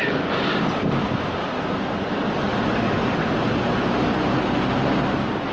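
A GMC's engine running steadily as it creeps slowly forward onto a car-hauler trailer, with wind on the microphone through the open driver's door.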